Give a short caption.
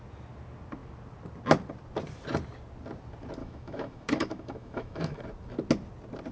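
Hand screwdriver driving bolts into a kayak's mounting bracket.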